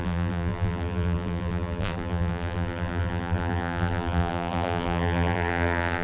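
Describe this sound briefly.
Road traffic on a multi-lane road: a steady rumble of tyres and engines.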